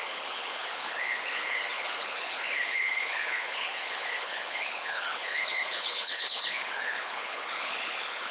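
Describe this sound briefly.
Forest ambience with several birds singing: short chirps throughout and a fast repeated trill a few times.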